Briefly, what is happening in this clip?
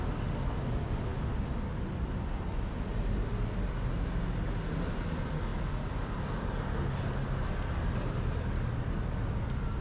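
Steady road traffic noise of a busy city street, with motor vehicles running past.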